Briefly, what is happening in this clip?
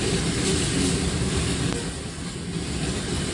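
Covered hopper cars of a freight train rolling past: a steady heavy rumble with occasional clacks of wheels over rail joints.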